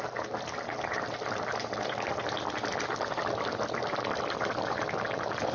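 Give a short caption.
Curry boiling in a cooking pan: a steady bubbling with many small pops.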